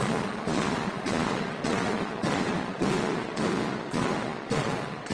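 Steady rhythmic thumping from spectators in a handball hall, just under two beats a second and very even, each beat echoing off the hall, over a murmur of voices.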